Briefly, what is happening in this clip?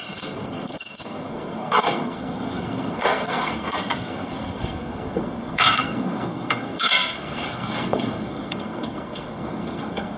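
Metal tire levers clinking and clanking against a cast motorcycle wheel rim in scattered sharp knocks.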